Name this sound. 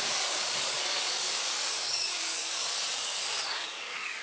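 circular saw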